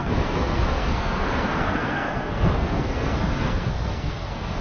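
Ocean surf washing against the rocks, with gusting wind buffeting the microphone.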